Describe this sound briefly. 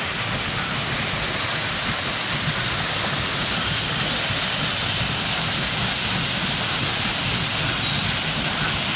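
Steady rushing of a waterfall and water tumbling over rocks, with a few faint high chirps over it now and then.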